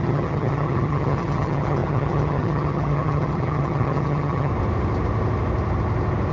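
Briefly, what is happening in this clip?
Steady drone of a truck's engine and tyre noise, heard from inside the cab while cruising at highway speed.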